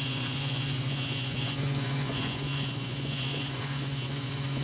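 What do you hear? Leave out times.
Small camera drone's propellers and motors buzzing steadily while it hovers, with a constant high whine over the low drone.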